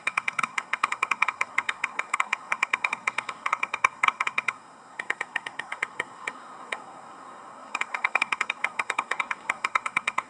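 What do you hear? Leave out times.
Rapid two-thumb typing on an HTC One touchscreen keyboard running stock Android 4.3.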